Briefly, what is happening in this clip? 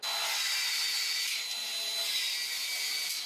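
A cordless PEX expander tool running as it widens PEX pipe for a fitting.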